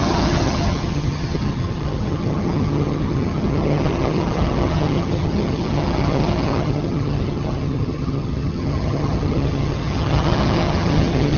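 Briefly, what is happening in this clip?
Gulf of Mexico surf breaking and washing up the sand.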